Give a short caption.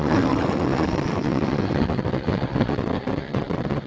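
Skateboard wheels rolling over a concrete sidewalk, a rough rumble that slowly fades away.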